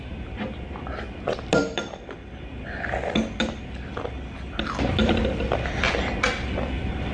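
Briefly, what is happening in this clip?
Cutlery clinking against plates and bowls at a meal: scattered light taps and scrapes, with a few sharper clinks that ring briefly.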